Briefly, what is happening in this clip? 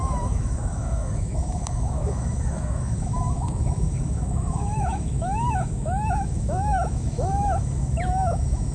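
Baby macaques calling for their mother.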